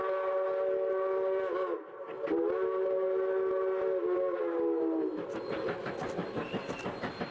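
Chime steam whistle of a Rio Grande narrow-gauge steam locomotive, No. 476, sounding two long blasts, each sagging slightly in pitch as it dies away. This is followed by a rapid clatter of the train running.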